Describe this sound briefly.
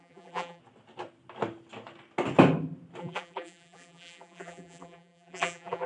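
Plastic lint filter being fitted onto the wall of a top-loading washing machine's perforated drum: a series of short plastic clicks and knocks.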